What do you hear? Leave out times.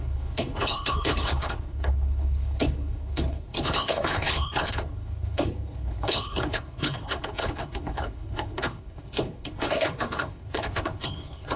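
Ratchet wrench clicking in short bursts, over and over, as bolts holding an engine's old fuel pump are worked loose.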